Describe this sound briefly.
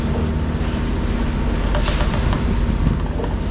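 A sailing yacht's Volkswagen 140 hp marine diesel engine running steadily at cruising revs of about 1,800–2,000 RPM, with wind and sea noise over it.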